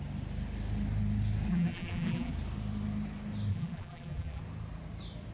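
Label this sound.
vehicle engine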